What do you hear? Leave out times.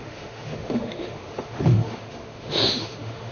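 Sea water lapping and sloshing, with wind on the microphone.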